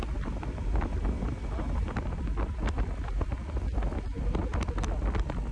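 Wind buffeting the microphone on a motor scooter riding at about 55–60 km/h: a heavy, steady low rumble with scattered crackles.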